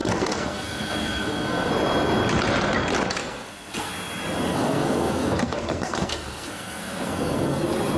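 Electric sliding doors of a light-rail car running through their cycle: the overhead door drive whirs as the leaves travel on their rollers, with clunks and clicks as they move and stop, a few times over.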